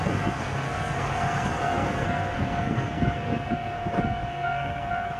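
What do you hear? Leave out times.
Two-car diesel railcar train, KiHa 2005 and KiHa 222, pulling away from a station.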